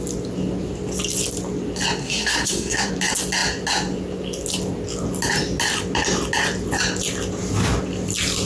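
Close-miked mouth sounds of a person slurping and chewing spicy instant noodles: a string of short, wet smacks and clicks at an irregular pace, several a second, with chopsticks now and then clicking against the bowl.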